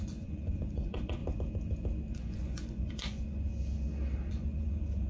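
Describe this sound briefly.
Clear acrylic stamp block tapped on an ink pad and set down on cardstock: a few sharp taps.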